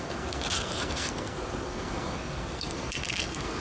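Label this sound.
spray can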